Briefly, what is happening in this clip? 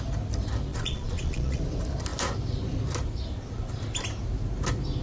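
Java sparrows in a cage: scattered sharp clicks and rustles as a bird pecks and tugs at dry palm-frond strips on the cage floor, with faint soft chirps.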